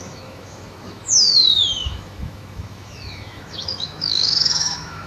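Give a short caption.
Wild birds chirping in short, quick down-sweeping whistles.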